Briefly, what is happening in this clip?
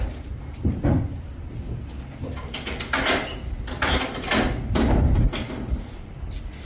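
A handful of sudden thumps and knocks, like doors or heavy objects being shut or set down.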